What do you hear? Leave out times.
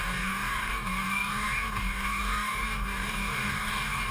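KZ2 shifter kart's 125cc two-stroke engine running hard at race pace, its pitch rising and falling again and again as it accelerates and slows.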